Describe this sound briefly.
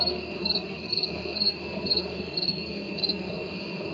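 Night insects calling.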